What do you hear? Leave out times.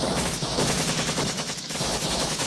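Sustained automatic fire from several M16-style rifles, the shots overlapping in a continuous rapid rattle with no pause.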